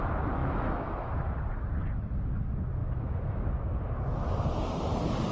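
Waves washing onto a sandy beach, with wind buffeting the microphone as a steady low rumble. About four seconds in, the sound turns brighter and hissier.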